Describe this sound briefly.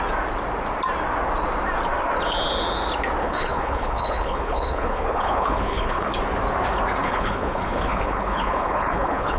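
Steady rush of whitewater rapids.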